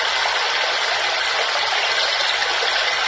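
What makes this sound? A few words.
waterfall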